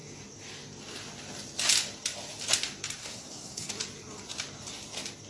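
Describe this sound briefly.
Crushed Kurkure (corn puff snack) crumbs crackling and rustling as a hand presses them onto a batter-coated patty.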